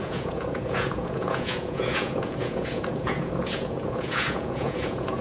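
Vegetables and smoked sausage sizzling in a Cookeo multicooker's bowl on its browning setting: irregular crackles and pops, a few a second, over a steady faint hum.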